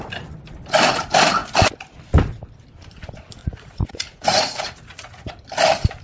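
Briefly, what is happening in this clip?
Wood being sanded by hand.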